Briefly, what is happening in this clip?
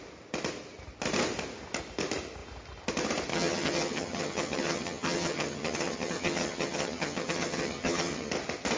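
Aerial firework shells bursting overhead in a rapid, continuous barrage of bangs.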